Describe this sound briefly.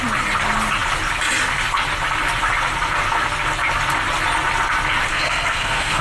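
Whole bakoko fish deep-frying in hot oil in a frying pan.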